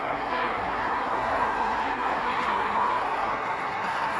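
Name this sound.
jet engine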